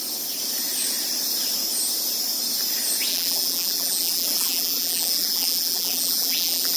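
Steady, high-pitched chorus of rainforest insects, with a faint high chirp repeating about once a second.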